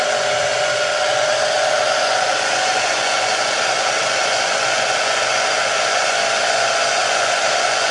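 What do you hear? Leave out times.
ZX7045 mill-drill cutting aluminium plate with a small end mill: a steady spindle whine with cutting noise.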